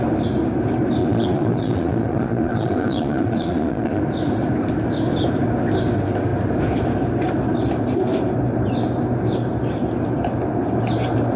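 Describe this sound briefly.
Small birds chirping, many short, sharp chip notes one after another, over a steady low rumble.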